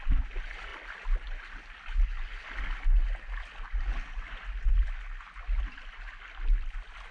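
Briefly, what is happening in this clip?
Someone wading through shallow water: a steady swishing and splashing of water around the legs.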